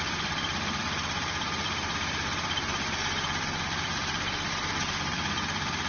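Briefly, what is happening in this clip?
The diesel engine of a JZC500 concrete mixer running steadily at low speed.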